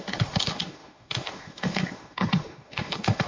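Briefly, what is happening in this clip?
Keys tapped on a computer keyboard in an uneven run of quick clicks as a short search term is typed, ending with one louder click.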